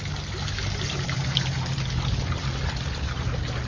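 Water from an outdoor fountain splashing and trickling into its basin, with a steady low hum underneath.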